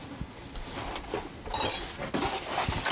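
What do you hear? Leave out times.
Tools and their packaging being handled on a shelf: rustling with light clinks and knocks, in a few separate bursts.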